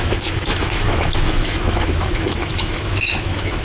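Someone chewing food, with faint, irregular crunches and clicks.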